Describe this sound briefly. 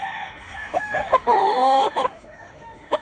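Gamefowl roosters crowing again and again, one crow after another, with clucking in between.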